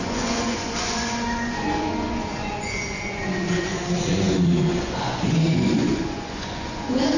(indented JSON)
{
  "title": "BAB 2 Anglet",
  "date": "2010-07-09 10:22:00",
  "description": "centre commercial, bienvenue, welcome, mall",
  "latitude": "43.49",
  "longitude": "-1.50",
  "altitude": "6",
  "timezone": "Europe/Paris"
}